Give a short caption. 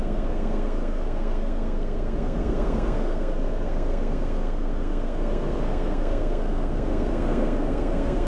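Toyota GT86's flat-four engine pulling hard.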